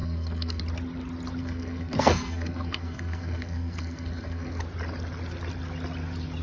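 Bixby electric kayak motor running under way with a steady low hum, its tone changing about a second in. A brief burst of noise comes near two and a half seconds in.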